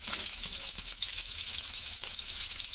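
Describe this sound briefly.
Peeled boiled eggs frying in hot oil in a nonstick pan: a steady high sizzling hiss, with a few brief knocks in the pan.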